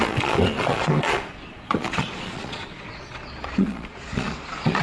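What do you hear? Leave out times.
Carded Hot Wheels blister packs being handled and pulled from a cardboard case: plastic blisters and card backs rustling and clacking against each other.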